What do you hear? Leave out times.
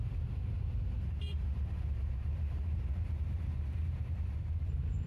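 Vehicle engine heard from inside the cab, running with a steady low drone at crawling speed.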